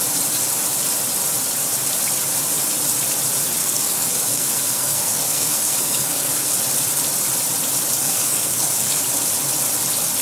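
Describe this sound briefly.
Kenmore 800 Series washer filling: a steady rush of water pouring into the tub.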